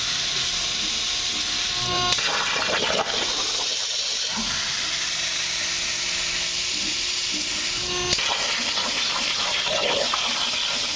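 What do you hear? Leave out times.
Plasma cutter torch cutting steel plate over a water table.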